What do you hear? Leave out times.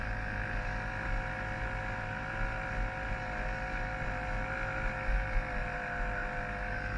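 Yamato 102 two-stroke racing outboard on a small hydroplane running at a steady, even pitch.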